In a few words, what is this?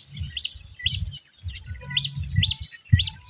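bird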